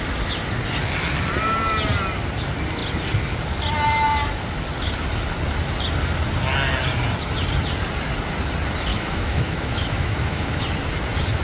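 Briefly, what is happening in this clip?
Sheep and lambs bleating now and then, about five separate bleats, over steady low background noise.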